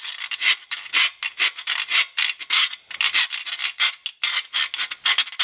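Round rat-tail file rasping back and forth in a freshly drilled 19 mm hole in an aluminium roof-rail section, deburring the cut edge. Quick, even strokes, about four a second, with a single sharp click a little past halfway.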